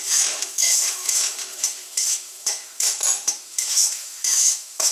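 Flat metal spatula scraping repeatedly across the bottom of an aluminium kadai while stirring a spice paste frying in a little oil, about two strokes a second.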